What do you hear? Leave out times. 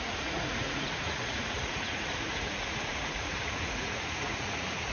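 Steady rush of running water, an even unbroken hiss.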